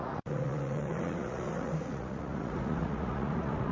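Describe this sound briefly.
Outboard motor running under throttle, pushing a small aluminium jon boat up onto its trailer in shallow water.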